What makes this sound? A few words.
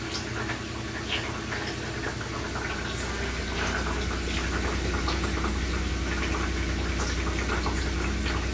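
water pump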